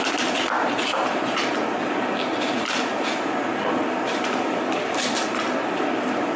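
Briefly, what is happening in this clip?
Small kitchen knife cutting around the stem and scraping inside a fresh jalapeño to hollow out the seeds: scattered crisp crunches and clicks of the pepper's flesh.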